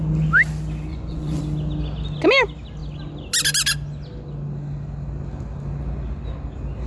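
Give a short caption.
Birds calling: two short rising chirps.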